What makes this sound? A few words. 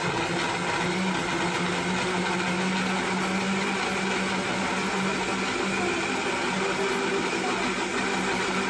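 blender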